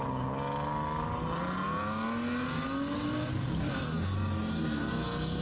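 Car engine and exhaust accelerating hard from a pull-away, the pitch climbing steadily, then falling suddenly in an upshift about three and a half seconds in before climbing again.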